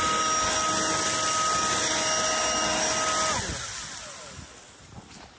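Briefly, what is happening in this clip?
A small motor runs with a steady whine.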